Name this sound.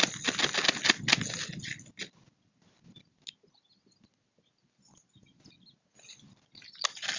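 plastic bag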